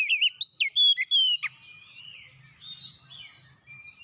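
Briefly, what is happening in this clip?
Oriental magpie-robin (kacer) singing freely.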